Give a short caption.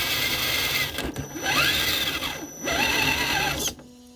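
Electric motor and gear drivetrain of an Axial SCX10 Honcho 1/10-scale RC rock crawler whining, heard from inside the truck's body.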